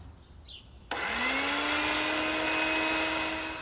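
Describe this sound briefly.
Sharp clicks and knocks as whole chickens are hung on the spokes of a bicycle-wheel rotisserie, with birds chirping.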